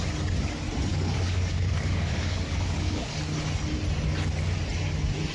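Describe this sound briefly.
A motorboat engine running with a steady low hum, over a continuous rushing hiss.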